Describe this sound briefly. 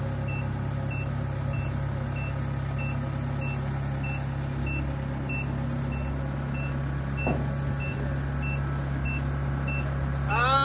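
Kubota crawler combine harvester's diesel engine running steadily as the machine climbs loading ramps onto a truck.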